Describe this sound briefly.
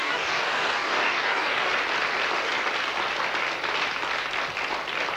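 Crowd applauding.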